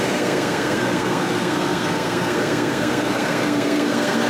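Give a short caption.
A 1995 Hoover Power Drive Supreme upright vacuum running steadily, motor and fan humming with a whooshing airflow.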